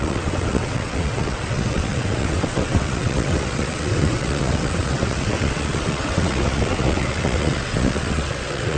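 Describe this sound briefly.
Motorbike riding through city traffic: wind buffeting the microphone over the bike's engine and the surrounding street traffic, an uneven low rumble.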